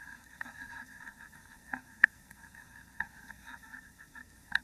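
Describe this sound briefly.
Hands hauling a wet fishing net out of the sea: a steady muffled sloshing of water, broken by scattered sharp clicks and knocks.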